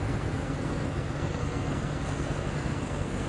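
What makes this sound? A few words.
airplane engine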